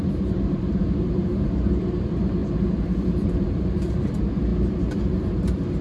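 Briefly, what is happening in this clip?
Airbus A320's CFM56 jet engines at low taxi thrust, heard from inside the cabin behind the wing: a steady low rumble with a constant hum, unchanging in level.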